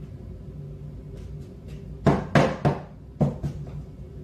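Kitchen knife chopping through hard raw butternut squash onto a plastic cutting board: about five sharp knocks in quick succession about two seconds in. The squash is hard to cut.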